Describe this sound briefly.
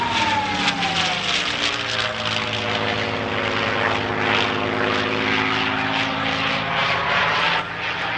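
North American P-51D Mustang's Packard Merlin V-12 engine and propeller passing low overhead.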